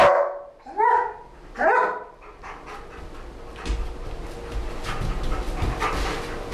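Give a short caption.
German Shepherd dog barking in short single barks, about six in all.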